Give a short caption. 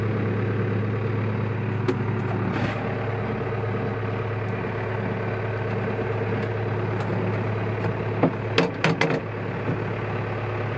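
John Deere 6200's four-cylinder diesel engine running at a steady idle, heard from inside the tractor cab.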